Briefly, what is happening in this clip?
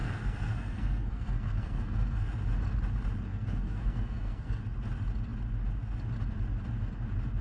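Steady driving noise from a Mercedes-Benz W126 on the move: a constant low rumble with a hiss above it and no sudden events.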